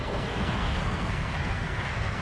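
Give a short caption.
A train passing at speed.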